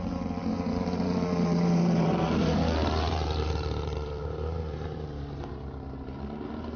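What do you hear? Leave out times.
EPHIL 123cc Pro petrol engine of a large RC aerobatic plane running in flight.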